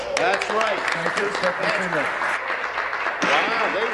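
Legislators applauding in a debating chamber, with several voices calling out over the clapping.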